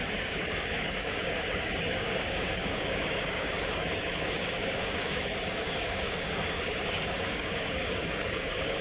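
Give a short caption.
Steady, even rushing noise with no separate events, such as close flowing water or wind on the microphone would make.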